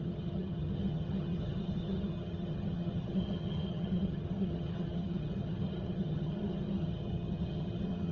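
Rescue helicopter running on the ground at idle with its rotors turning: a steady low drone and rotor beat with a thin, high turbine whine above it.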